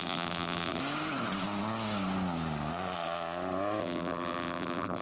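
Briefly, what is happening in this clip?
Turbocharged rally cars driven hard one after another through gravel corners: engines revving, their pitch climbing and dropping again and again through gear changes and lifts, over the hiss of tyres on loose gravel.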